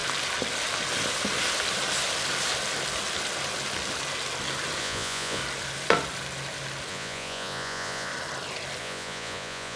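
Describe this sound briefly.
Chopped onions sizzling in hot oil in a metal pan while being stirred with a wooden spatula. A few sharp knocks of the spatula on the pan come through.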